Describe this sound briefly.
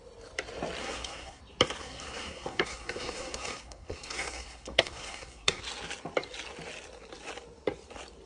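Wooden spoon stirring a large metal pot of cooked crawfish and shrimp in sauce: the shells clatter and the spoon knocks against the pot in irregular strokes.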